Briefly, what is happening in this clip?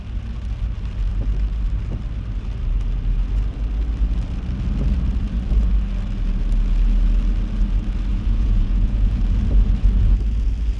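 A car driving on a wet road in heavy rain: a steady low rumble of engine and tyres under an even hiss of rain and spray.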